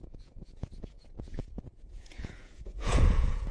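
Handling noise from a handheld phone camera being carried on the move: irregular small clicks and taps, then a louder rubbing rustle against the microphone about three seconds in.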